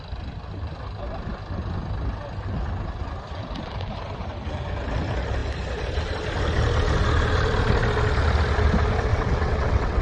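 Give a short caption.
Class 101 diesel multiple unit passing close by, its underfloor diesel engines giving a deep, loud rumble.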